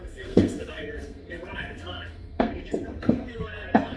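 Indistinct speech playing from a device, with a few sharp knocks on the wooden stairs: the loudest about half a second in, more near the end.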